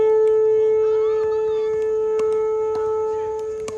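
Several sharp pops of pickleball paddles hitting a plastic ball during a rally, heard over a loud, steady droning tone with overtones that runs throughout.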